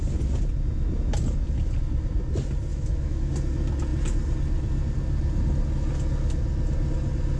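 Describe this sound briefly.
Piper Warrior PA-28-161's four-cylinder Lycoming engine idling steadily, heard from inside the cockpit, with a few light clicks over it.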